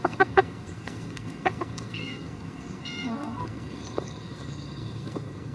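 Hens clucking close by: a quick run of four sharp clucks right at the start, two more a little under two seconds in, then a couple of higher, longer calls in the middle.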